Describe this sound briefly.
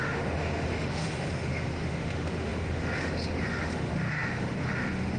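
A bird calling in short repeated calls.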